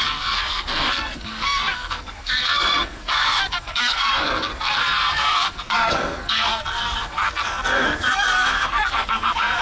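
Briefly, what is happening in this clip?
A flock of geese flying overhead, honking continuously, with many calls overlapping.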